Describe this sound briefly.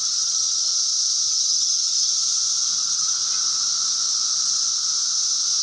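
A dense chorus of Brood II periodical cicadas singing without a break. A high, hissing buzz runs over a lower, steady droning tone.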